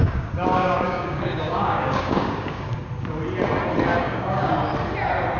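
Indistinct voices talking in a large, echoing indoor tennis hall, with a soft thump about a third of half a second in.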